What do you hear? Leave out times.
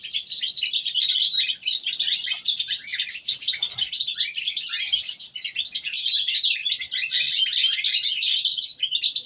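European goldfinches twittering and chirping, many birds at once in a dense, continuous chorus.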